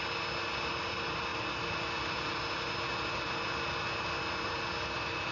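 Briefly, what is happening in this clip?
Cordless drill turning a step drill bit through steel to bore a pilot hole.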